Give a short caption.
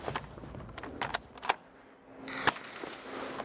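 Airsoft guns firing in a game: about eight sharp pops at uneven intervals.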